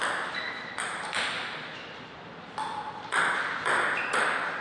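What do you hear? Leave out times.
Table tennis ball being hit back and forth in rallies: sharp clicks off the paddles and table, each ringing briefly in the hall. The hits come in short runs of a few strokes.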